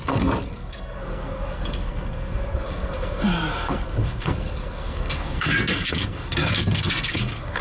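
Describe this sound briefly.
Metal scrap being loaded into a pickup truck bed: a kick scooter and metal poles knock and clatter against the bed and each other in several separate bangs and rattles, over a steady low rumble.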